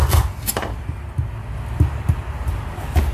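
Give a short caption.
Serrated kitchen knife cutting through a squash onto a wooden cutting board.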